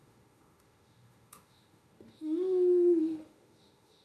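A woman's closed-mouth "mmm" of enjoyment while eating, one steady hum about a second long, a little past the middle. Before it, quiet with one faint click.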